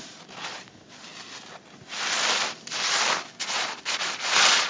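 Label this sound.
scraping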